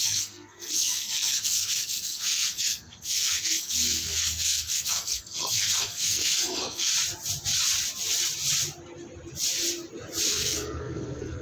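Scrubbing a wet, soapy concrete floor by hand in quick back-and-forth strokes, several a second, that thin out to a few separate strokes near the end.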